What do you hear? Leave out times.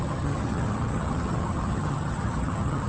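Insects chirring in a steady high-pitched drone, with a low rumble underneath.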